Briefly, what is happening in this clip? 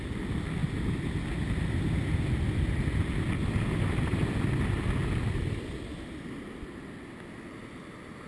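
C-130 Hercules turboprops droning steadily, mixed with wind rushing through the open rear cargo ramp in flight.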